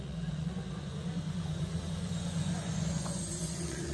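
Engine of a vintage open-top racing car running at low speed, a steady low rumble that gets louder near the end as the car comes close.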